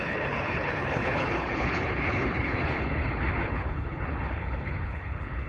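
Airbus A319-112's twin CFM56 turbofan jet engines at takeoff thrust as the airliner climbs away after liftoff. A steady, loud jet roar with a whine that falls slowly in pitch, easing a little as the plane recedes.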